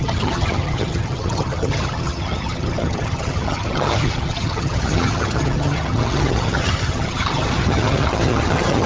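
Wind buffeting the microphone over small sea waves washing and splashing against breakwater rocks.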